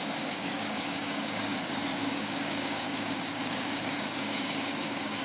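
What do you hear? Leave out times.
Wood-Mizer LT70 bandsaw sawmill running steadily, its engine and band blade going evenly as the saw head travels along the track and back.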